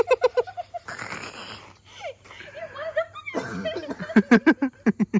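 People laughing in quick ha-ha bursts: one bout right at the start, a breathy rush of air about a second in, and a longer, louder bout of laughter in the second half.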